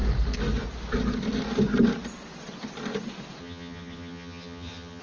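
A fishing rod is handled and cast from an aluminum boat: a low rumble and several knocks on the hull, the loudest about one and a half seconds in. After that comes faint quick ticking as the fishing reel is cranked to take up line.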